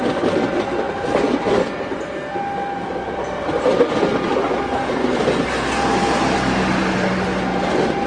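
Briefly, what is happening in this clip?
A passenger train's stainless-steel coaches passing at close range, loud, the wheels clattering over the rail joints in repeated surges.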